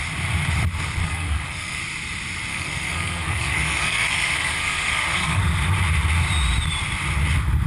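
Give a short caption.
Wind buffeting the camera's microphone during a descent under an open parachute canopy.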